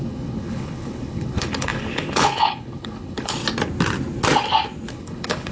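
Hard plastic toy parts being handled: a run of light clicks with two sharp clacks, the first about two seconds in and the second about two seconds later.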